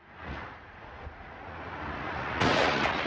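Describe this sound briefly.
Car collision at an intersection.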